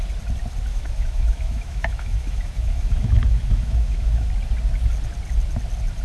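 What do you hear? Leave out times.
Low, steady rumble of river water moving past an underwater camera in a weir pool, with a few faint, sharp clicks scattered through it.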